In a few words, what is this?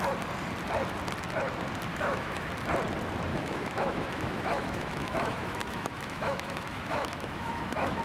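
dog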